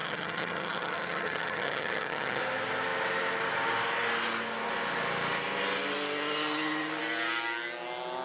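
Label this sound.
moped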